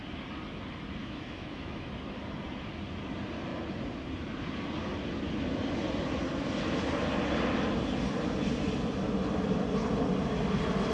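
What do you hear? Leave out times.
Airbus A320-family airliner's twin jet engines running at high power down the runway: the noise swells as it nears, is loudest as it passes close by, and fades as it moves away, its engine tones dropping in pitch as it goes by.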